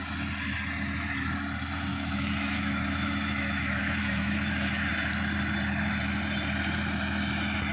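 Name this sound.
tractor engine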